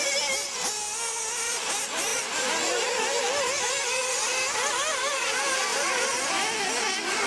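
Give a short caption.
Several 1/8-scale nitro RC buggies racing together, their small two-stroke glow engines making a steady high whine, many overlapping engine notes rising and falling as they rev and back off.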